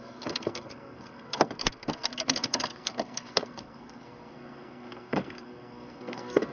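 Quick clicks and knocks of fishing tackle being handled in a small metal boat, dense for about three and a half seconds and then only a few, over a faint steady hum.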